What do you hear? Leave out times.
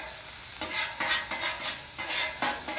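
A metal blade scraping across a steel flat-top griddle in repeated irregular strokes, pushing diced onion, jalapeño and bell pepper around as the vegetables sizzle.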